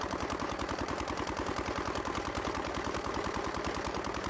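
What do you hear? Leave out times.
Small single-cylinder diesel engine running steadily with a rapid, even chugging while it belt-drives a chaff cutter chopping green fodder.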